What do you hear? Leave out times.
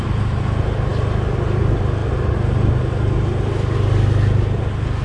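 A road vehicle's engine running at a steady cruise with tyre and wind noise, heard from on board while driving. A constant low hum that neither rises nor falls.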